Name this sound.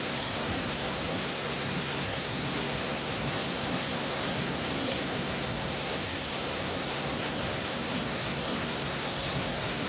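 waterfall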